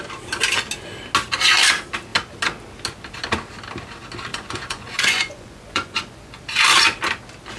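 A 3 mm hex key turning in the captive screws of a Mac Pro CPU heatsink to loosen them. Light metallic clicks come through throughout, with a few short scraping rubs, the longest about one and a half seconds in and about six and a half seconds in.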